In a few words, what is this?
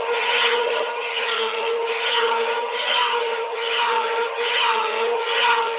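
motorcycle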